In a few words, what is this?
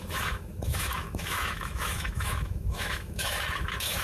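stirring walnuts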